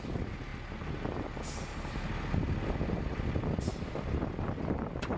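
A 1993 International 4900 dump truck's DT466 7.6-litre inline-six diesel running steadily, with several short hisses over the engine sound.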